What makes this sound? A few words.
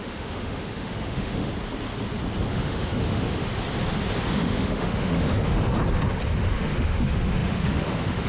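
river rapid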